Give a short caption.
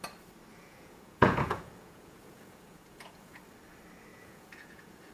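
An egg being cracked into a bowl.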